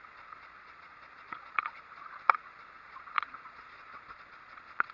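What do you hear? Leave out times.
Small sea splashes and water slapping close to a phone held at the surface while swimming: scattered short, sharp splashes.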